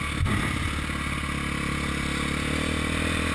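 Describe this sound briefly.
Dirt bike engine running at low, fairly steady revs as the bike rolls along, picked up by a helmet-mounted camera.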